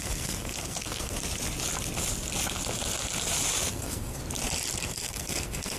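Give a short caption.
Pink plastic bubble wrap and brown paper wrapping crinkling and rustling as they are pulled off a model train locomotive by hand.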